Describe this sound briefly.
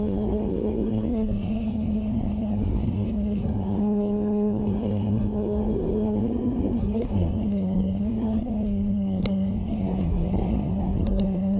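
Honda S2000's four-cylinder engine through a Mugen exhaust, heard from inside the cabin under hard driving.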